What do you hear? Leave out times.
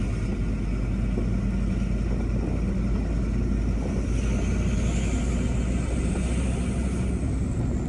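Ford 7.3 L IDI turbo-diesel V8 with a straight-pipe exhaust, heard from inside the cab, pulling through the gears of its five-speed manual. A high turbo whistle climbs as the engine pulls and falls away at the shifts, several times over.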